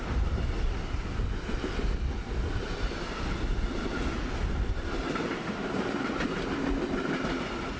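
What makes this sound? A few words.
freight train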